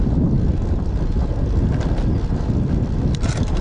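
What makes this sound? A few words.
wind noise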